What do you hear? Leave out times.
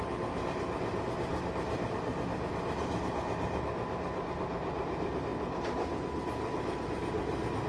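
Tobu 10000 series electric train running at speed, heard from inside the car.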